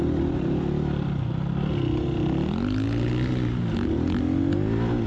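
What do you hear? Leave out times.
A vehicle's engine under way, its pitch climbing and dropping again and again as it speeds up and slows down, over a steady rushing noise.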